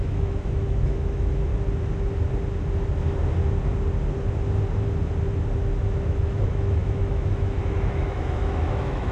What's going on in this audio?
Fortunately I don't live nearby, but not far from home there is a factory that manufactures motorhomes, that's the atmosphere, made of machines, hammer noise blowers and all kinds of activity.
factory, tunnel